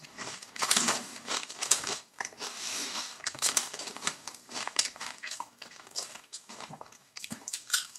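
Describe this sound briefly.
Crunchy potato chips being bitten and chewed with a run of crisp crunches.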